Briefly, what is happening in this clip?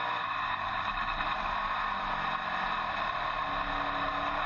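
Winged dirt-track modified race car's engine heard from the cockpit, running hard at racing speed. Its pitch rises and falls repeatedly as the throttle comes off and back on around the oval, under a constant loud rush of noise.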